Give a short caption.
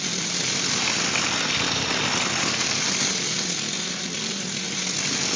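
Walk-behind gasoline lawn mower running steadily while cutting grass.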